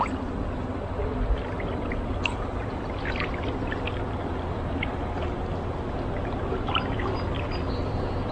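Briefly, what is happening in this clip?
Double-bladed paddle dipping into calm river water in steady strokes, water splashing and dribbling off the blades.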